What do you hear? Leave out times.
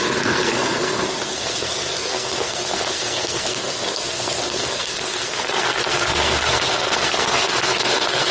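Chicken necks, wings and liver frying in a wok in reduced adobo sauce and oil.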